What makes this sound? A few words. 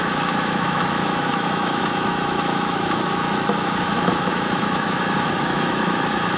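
motorbike engine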